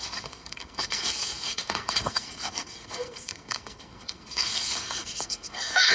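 Paper pages of a picture book rustling as a page is turned, with light handling knocks against the book; one louder knock comes about one and a half seconds in.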